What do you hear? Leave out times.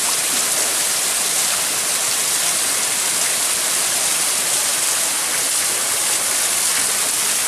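Small waterfall cascading down rocks.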